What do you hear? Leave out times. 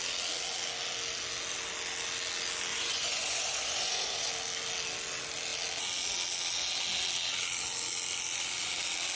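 Electric shearing handpiece running with a steady buzz as its comb and cutter clip through llama fleece.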